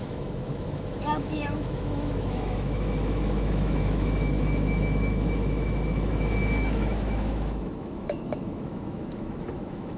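Car driving at speed, heard from inside the cabin: a steady rumble of road and engine noise swells over several seconds and then drops suddenly near the end, followed by a single sharp click.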